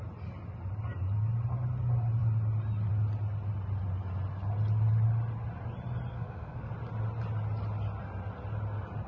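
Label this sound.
vehicle engine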